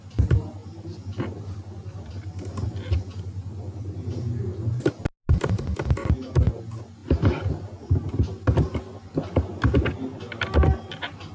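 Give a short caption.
Computer keyboard typing: irregular keystrokes, some in quick runs, over a low steady hum.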